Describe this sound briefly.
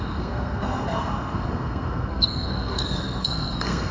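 Badminton play on an indoor court.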